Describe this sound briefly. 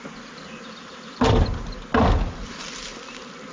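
Honeybees from a swarm buzzing in flight close around.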